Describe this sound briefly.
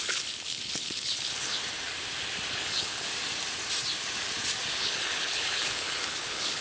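Lemongrass, galangal and whole fish sizzling in a hot wok over a wood fire.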